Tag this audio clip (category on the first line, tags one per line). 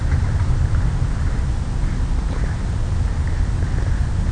Soundscapes > Nature
phenological-recording
meadow
soundscape
raspberry-pi
field-recording
natural-soundscape
alice-holt-forest
nature